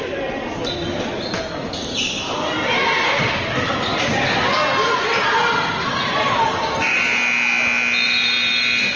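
A gym scoreboard horn sounds one steady, loud tone for about two seconds near the end, stopping play. Before it there are crowd and player voices and basketball bounces echoing in a large gym.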